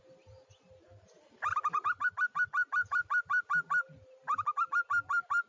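Zebra dove (perkutut) giving a rapid staccato call: two quick runs of short, rising notes at about seven a second. The first run lasts over two seconds, and the second, shorter one starts after a brief pause.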